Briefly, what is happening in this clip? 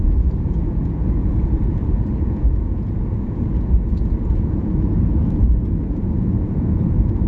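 Cabin noise of a Boeing 737-800 taxiing, its CFM56 jet engines running at taxi power as a steady low rumble.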